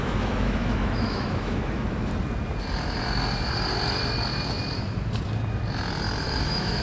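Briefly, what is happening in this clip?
City street traffic: a steady rumble of passing road vehicles.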